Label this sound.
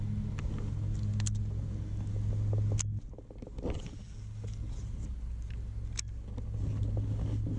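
motor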